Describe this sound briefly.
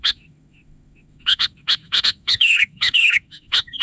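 Sooty-headed bulbul (kutilang) calling energetically: loud clusters of short, chirpy notes, repeated again and again with short pauses between the phrases.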